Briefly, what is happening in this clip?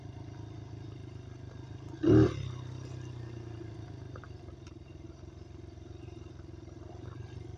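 Dirt bike engine running at a low, steady speed while being ridden, with a few short loud bursts.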